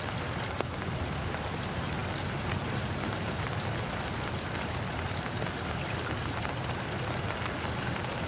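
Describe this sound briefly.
Steady rain falling on trees and ground, with scattered single drops ticking louder now and then.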